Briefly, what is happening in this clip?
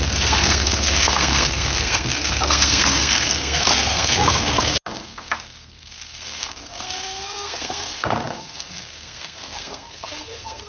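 Plastic-gloved hands rubbing chopped aromatics and chili into a whole fish on a metal tray.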